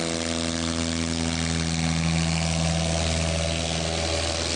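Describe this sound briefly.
Single-engine floatplane's piston engine and propeller at full power on its takeoff run across the water, a steady drone with a hiss over it.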